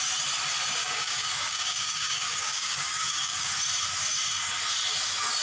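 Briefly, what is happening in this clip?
Electric grinder cutting a groove into a plastered masonry wall for conduit, a steady harsh grinding.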